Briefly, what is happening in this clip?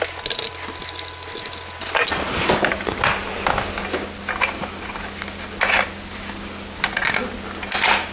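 Scattered light clicks and taps of a screwdriver working the screws of an AK-105's top handguard, and of the rifle's parts being handled.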